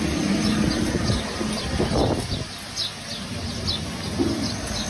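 Small birds chirping over a steady low rumble of background noise, with one brief louder sound about two seconds in.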